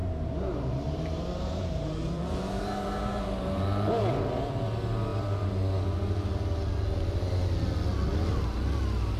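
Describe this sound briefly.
Honda CBR600F4i sport motorcycle's inline-four engine running steadily.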